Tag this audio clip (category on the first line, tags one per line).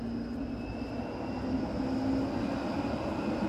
Sound effects > Vehicles
city
public-transport
tram